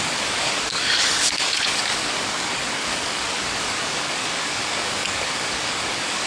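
Steady hiss of room tone and microphone noise, with a brief rustle and a few light clicks between a half and one and a half seconds in, and another single click about four and a half seconds in.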